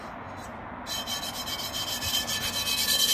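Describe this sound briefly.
Rasping rubbing in quick repeated strokes.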